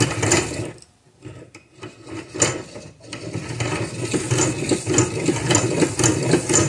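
Hand-cranked piston ring filer's abrasive stone grinding the end of a Kohler Magnum M18 exhaust valve stem: a rhythmic mechanical rasp with a click about twice a second. It stops briefly about a second in, then starts again. The grinding takes material off the stem to loosen a valve clearance that is still too tight.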